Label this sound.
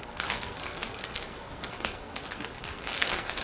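phone handling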